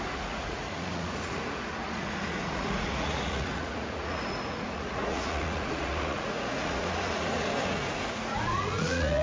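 Road traffic noise with a low engine rumble, then about three-quarters of the way through an emergency vehicle's siren starts up, a loud wail rising steadily in pitch.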